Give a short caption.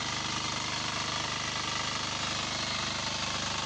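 Kirloskar Mini T 8 hp power weeder's engine running steadily under load as its rotary tines till soil.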